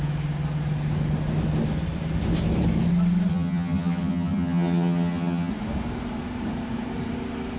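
Škoda 28Tr trolleybus's electric traction drive heard from inside the cabin as it gathers speed: a steady hum that climbs in pitch in steps, over the rumble of the body and tyres on the road.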